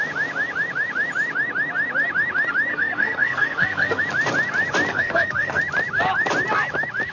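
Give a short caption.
Police car siren in a fast yelp.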